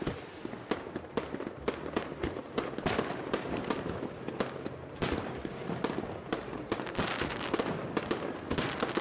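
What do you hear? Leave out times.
Aerial fireworks display.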